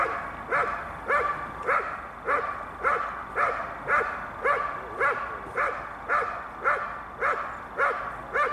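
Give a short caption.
A dog barking steadily at a hidden helper in a protection-trial blind, the hold-and-bark that marks the helper as found.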